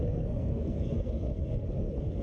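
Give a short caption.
Heavy wind buffeting on the camera microphone of a moving motorcycle, a loud, steady rumbling rush. Under it the Suzuki Bandit's inline-four engine is faintly heard, its note drifting slowly up and down as the bike holds speed through the bends.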